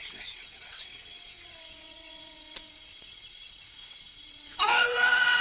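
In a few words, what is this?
insects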